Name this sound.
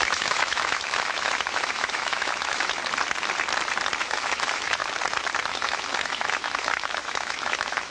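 crowd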